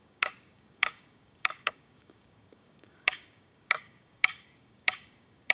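Spine of a Boker Kalashnikov automatic knife's AUS-8 dagger blade whacked hard against a wooden 4x4 post. About ten sharp knocks come roughly every half second, with a short pause in the middle. It is a spine-whack test of the knife's plunge lock, which holds without folding.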